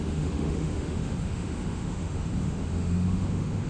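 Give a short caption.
Steady low outdoor rumble with a faint hiss over it, with no distinct events.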